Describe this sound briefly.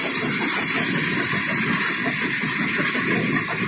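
Stone crusher plant running.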